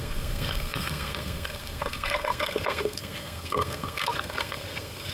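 Split firewood logs clunking and knocking as they are laid across a burning log fire, with scattered sharp crackles; the loudest knock comes about two and a half seconds in, with a cluster of knocks around four seconds.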